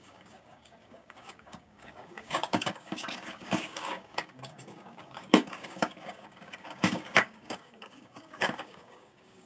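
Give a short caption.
Unboxing handling noise: cardboard packaging and the headphones being handled and lifted from their tray, giving rustling and scraping with scattered taps and clicks.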